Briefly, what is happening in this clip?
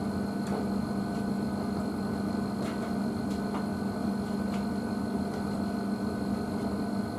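Blomberg WNF9448 front-loading washing machine running with water and dog bedding in the drum: a steady motor hum with a few faint clicks.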